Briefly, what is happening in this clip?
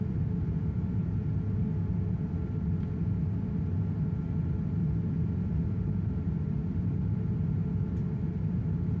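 Steady cabin rumble of a Boeing 787-9 Dreamliner with its jet engines running, heard from inside the cabin. A deep, even roar carries a few faint steady whining tones over it.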